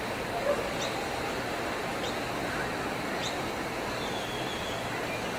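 Steady outdoor hiss with a small bird repeating a short, high chirp that drops in pitch about once a second. There is a single brief tap about half a second in.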